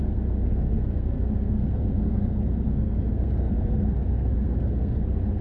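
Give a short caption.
Single-engine light airplane's piston engine and propeller running steadily at low taxi power, a constant low drone heard from inside the cockpit.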